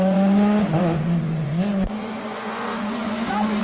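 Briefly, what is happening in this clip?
Small rally cars' petrol engines, among them a Citroën C2 and a Fiat Panda, revving hard and dropping back as they change gear, brake and accelerate through the bends of a tarmac stage. The engine pitch rises and falls over and over.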